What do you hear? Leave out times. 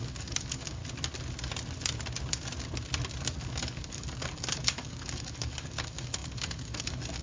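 Wood fire burning in a fireplace, crackling faintly with frequent small sharp pops at irregular intervals over a low steady rumble.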